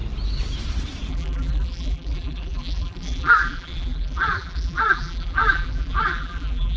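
A crow cawing: six short caws in a row, starting about halfway through, a little under two a second.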